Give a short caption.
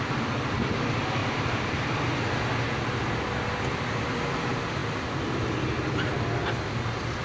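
Scania P310 truck's diesel engine running under way, heard from inside the cab: a steady low drone with road and tyre noise.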